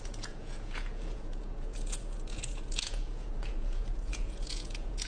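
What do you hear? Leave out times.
Shell of a large red prawn being cracked and torn apart by hand.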